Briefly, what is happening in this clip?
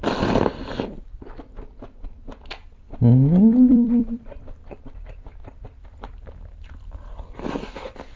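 A person eating ramen noodles in seaweed soup close to the microphone.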